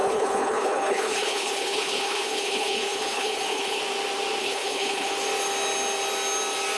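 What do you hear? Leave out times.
Martin sliding table panel saw running with a steady hum, its blade cutting through a mahogany handle blank.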